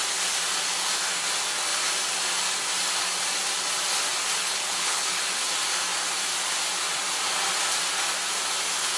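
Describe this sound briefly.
Electric arc welding a seam around an automotive torque converter turning in a converter welding machine.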